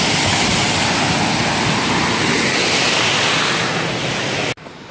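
Creek water rushing steadily over rocks, close to the microphone. It cuts off abruptly about four seconds in, leaving a much quieter outdoor background.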